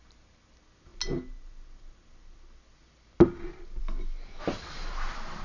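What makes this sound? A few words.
chopsticks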